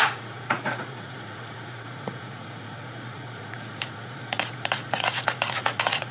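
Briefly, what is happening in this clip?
Milk-and-cream sauce sizzling and simmering in a metal frying pan, with scattered clicks and a quick run of scraping clicks as a utensil stirs it against the pan.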